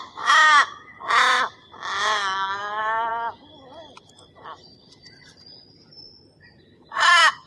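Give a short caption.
Crows calling: three runs of harsh, drawn-out caws, about five or six calls in each run.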